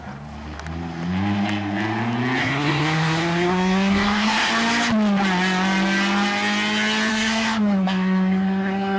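Peugeot 206 rally car engine revving hard as it accelerates through the gears. The pitch climbs for several seconds, drops sharply at an upshift about five seconds in and again about seven and a half seconds in, then climbs again.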